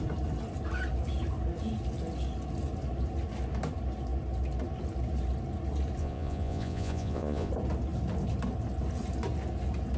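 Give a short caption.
Kitchen tap running steadily into a sink as dishes are rinsed, with a few short knocks and clatters of trays and dishes against the sink; the loudest knock comes late.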